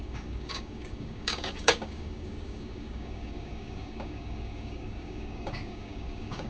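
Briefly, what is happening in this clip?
Light metallic clicks and clinks of hand tools and thin stainless steel parts being handled on a workbench, scattered and irregular.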